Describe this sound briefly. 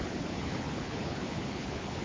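White water of a fast mountain stream rushing and churning over boulders and small cascades, a loud, steady rush with no letup.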